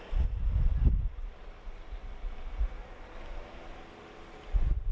Viseu, fifth floor H013.30